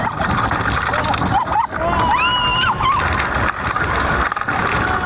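Roller coaster ride heard from the car, with wind and track rush buffeting the microphone. A rider gives short high-pitched cries at the start and a longer high yell about two and a half seconds in.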